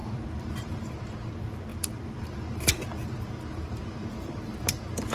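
A few short, sharp plastic clicks from a car's multi-pin wiring harness connector being unplugged and handled, over a steady low hum.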